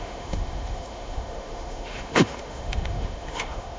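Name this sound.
digging tool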